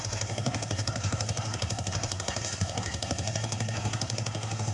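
Boat diesel engine running steadily with a rapid, even chugging.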